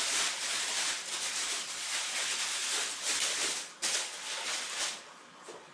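Plastic bubble wrap rustling and crinkling as it is folded and wrapped around a laptop, dying down about five seconds in.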